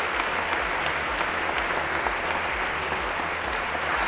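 Audience applauding steadily, a dense crackle of many hands clapping at once.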